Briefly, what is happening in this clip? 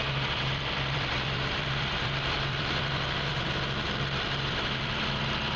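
Farm tractor engine idling steadily, an even low hum with no change in speed.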